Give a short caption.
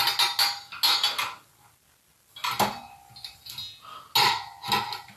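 Screwdriver clinking and scraping against the metal canopy and mounting screws of a ceiling fan: a string of irregular short metallic clicks and knocks, a few with a brief ring.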